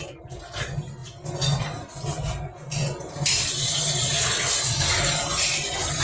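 Kitchen tap running into a metal cooking pot, a steady rush of water that starts about three seconds in, as the pot is filled to wash the rice. Before it come a few light knocks as the pot is handled at the sink.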